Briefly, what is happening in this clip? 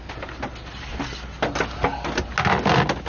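Scattered light knocks and clatter of dishes and kitchenware being handled while a meal is served.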